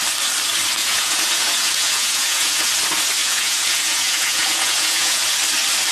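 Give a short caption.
Chicken pieces dropped into hot coconut oil.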